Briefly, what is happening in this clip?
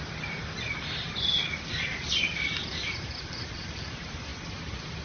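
Light, steady rain, easing but still falling.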